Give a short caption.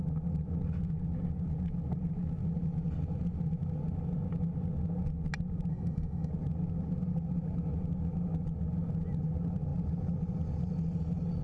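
Steady low rumble of wind and road vibration on a bicycle-mounted camera riding along a paved bike path.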